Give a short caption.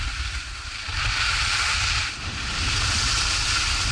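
Wind buffeting the camera microphone, with the hiss and scrape of edges carving groomed snow on a downhill run.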